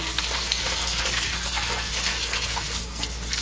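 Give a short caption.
Tap water running steadily into a stainless steel bowl as raw chicken pieces are rinsed and rubbed by hand, with a few clinks of handling.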